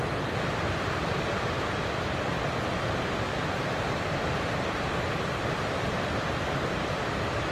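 Steady rush of river water running over rock ledges in shallow rapids.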